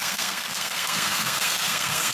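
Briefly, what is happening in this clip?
Prewar Lionel O gauge toy train running on tinplate track: a steady metallic rumble and rattle of wheels and motor that swells and fades several times as it passes close by.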